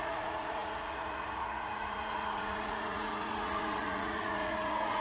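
Scale AS350 model helicopter (700-size RC) in flight, its motor and rotors giving a steady whine with a light rushing noise, slightly louder near the end.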